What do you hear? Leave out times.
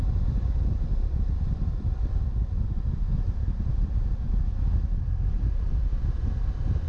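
Motorcycle riding at road speed: a heavy, steady wind rumble on the camera microphone, with the BMW F700GS's parallel-twin engine faintly audible underneath.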